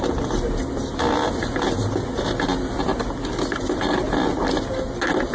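Plastic hose fitting being worked by hand into the plastic tank of a Rug Doctor Mighty Pro X3 carpet cleaner: scattered rubbing and small clicks, with one sharper click near the end.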